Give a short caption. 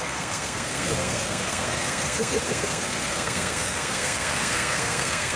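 Chicken neck pieces simmering and sizzling in sauce in a cast-iron skillet over a gas camp stove, a steady hiss of bubbling liquid.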